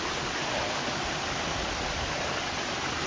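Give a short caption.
Steady rushing of a stream or waterfall.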